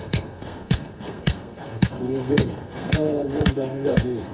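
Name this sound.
hammer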